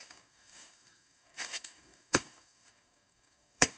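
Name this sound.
machete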